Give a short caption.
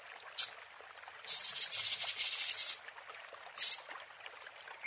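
Female Pekin robin (red-billed leiothrix) lure calls.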